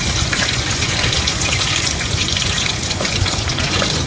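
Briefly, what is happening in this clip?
Food cooking in a little hot liquid in a steel bowl on a portable gas stove, with liquid dripping and pouring from a wire strainer of green beans and scattered light clinks of metal tongs and strainer against the bowl.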